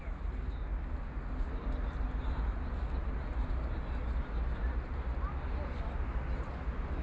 Many tourists in the square, Traffic Sound, Street with moving pedestrians, Ships traveling through, Binaural recording, Zoom H6+ Soundman OKM II
25 November 2013, 13:50